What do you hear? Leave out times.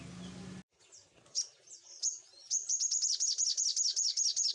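Olive-backed sunbird singing.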